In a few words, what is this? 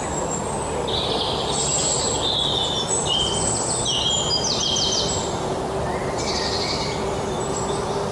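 bird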